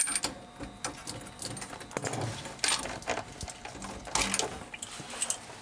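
Brass compression nuts on a copper water supply line being unscrewed by hand: small irregular metallic clicks, taps and scrapes as the nut and fittings knock together.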